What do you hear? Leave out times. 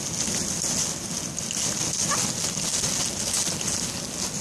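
Young puppies lapping and slurping soft puppy gruel from a shallow dish: faint, irregular wet clicks and smacks.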